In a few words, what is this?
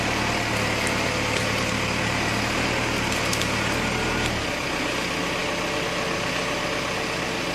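boom truck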